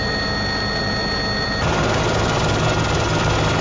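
Steady helicopter engine and rotor noise as heard from aboard, a continuous low hum with a few steady whining tones. The sound changes abruptly about two seconds in, where one aerial clip is cut to the next.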